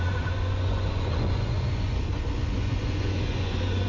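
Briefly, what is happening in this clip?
Sport motorcycle engine running under way, heard from an onboard camera with steady wind and road noise.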